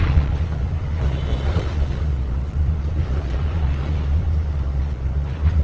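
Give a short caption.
Low, steady rumble of high-speed ferry diesel engines.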